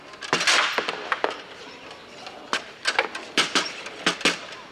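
Bonzini foosball table in fast play: sharp knocks and clacks of the ball struck by the rod figures and hitting the table, in several quick clusters, the loudest about half a second to a second in.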